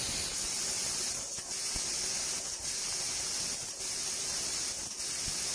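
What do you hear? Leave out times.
Assist gas hissing from a fiber laser cutter's nozzle as it cuts thin copper sheet.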